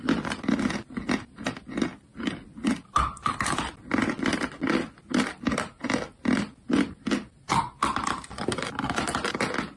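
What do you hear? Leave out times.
Close-miked chewing of hard lumps of chalk.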